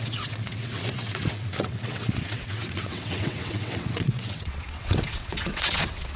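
Masking tape being peeled off a canoe's hull and scrunched up by hand: scattered crinkles and short rips, the longest near the end.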